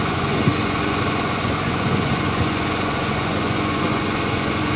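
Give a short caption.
Steady engine-like hum with faint droning tones under a constant hiss, like a motor idling, unchanging throughout.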